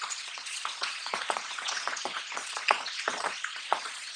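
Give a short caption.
Irregular crackling and rustling clicks of dry grass and straw as a freshly caught fish is landed and handled on the bank, with small birds chirping now and then.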